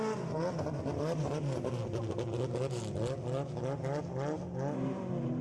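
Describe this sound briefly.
Racing long-tail boat engines running hard at high revs, the pitch holding steady.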